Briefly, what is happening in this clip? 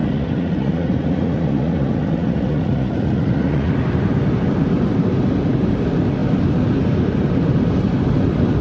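Steady low road noise inside a moving car's cabin: tyres on the road and the engine at cruising speed.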